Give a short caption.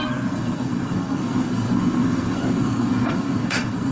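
A metal spoon clinks and scrapes against a cooking pot and a bowl as food is dished out, with scattered sharp knocks over a steady low hum.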